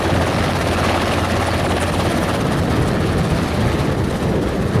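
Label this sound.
helicopter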